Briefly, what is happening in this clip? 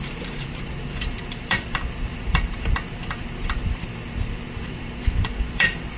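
Metal screwdriver shafts and tips clicking against screws and metal parts inside an amplifier chassis: irregular sharp clicks.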